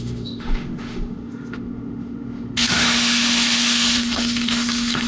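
Butter sizzling as it melts in a hot stainless steel frying pan, starting abruptly about two and a half seconds in after a quieter stretch with a few faint handling sounds.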